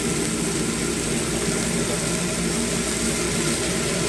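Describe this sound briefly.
Sliced meat and eggs sizzling on a hot steel flat-top griddle, with a metal spatula scraping and tapping against the plate, over a steady mechanical hum.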